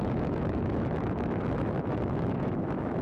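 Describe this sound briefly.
Strong wind buffeting the microphone: a steady, loud rushing rumble.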